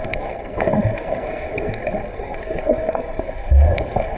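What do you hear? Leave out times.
Water moving around a submerged camera: muffled sloshing and gurgling.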